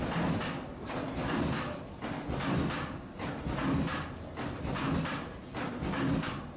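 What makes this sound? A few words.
stationary engine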